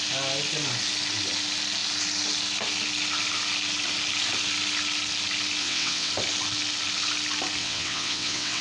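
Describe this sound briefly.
Fish pieces frying in hot oil in a frying pan, sizzling steadily, with a spatula scraping and tapping against the pan as the pieces are turned.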